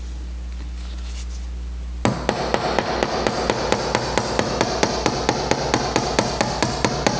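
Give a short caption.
Small ball-peen hammer tapping a brass rod to drive the needle's threaded screw out of a Zenith-Stromberg CD-175 carburetor piston. A few light taps come first.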